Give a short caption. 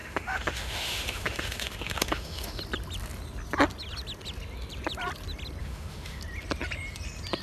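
Mallard hen and her ducklings feeding on seed scattered over grass. Their bills make many quick clicks as they peck at the ground, with duck calls and now and then a brief high duckling peep.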